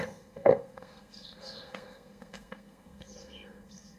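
Small birds chirping faintly in short high calls, with one sharp knock a little under a second in and a few faint clicks.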